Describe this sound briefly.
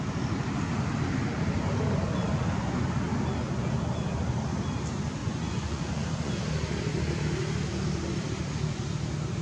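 Steady outdoor background noise.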